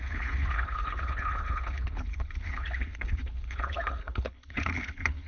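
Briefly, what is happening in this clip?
Wind buffeting a bicycle-mounted camera's microphone while riding in traffic, a continuous rumble with the noise of cars alongside.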